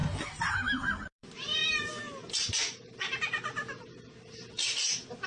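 Domestic cat meowing and yowling: a drawn-out call that rises and falls, then several shorter, harsher cries, with a brief break about a second in.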